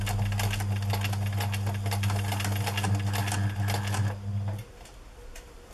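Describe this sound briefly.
Light scattered clicks and rustling as fabric and bias binding are handled and positioned at a sewing machine.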